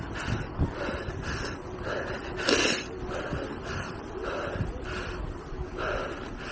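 A cyclist's heavy, rhythmic panting, about two breaths a second, from the hard effort of climbing a very steep uphill on an electric bicycle, over low wind and road rumble.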